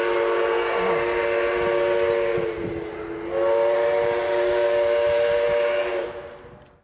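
Train horn sounding two long multi-note blasts of about three seconds each, the second a little higher in pitch than the first.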